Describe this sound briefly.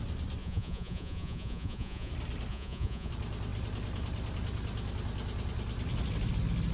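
Water taxi's engine running steadily with an even pulse.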